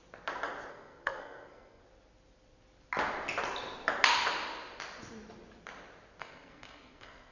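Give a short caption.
Table tennis ball being struck by rackets and bouncing on the table.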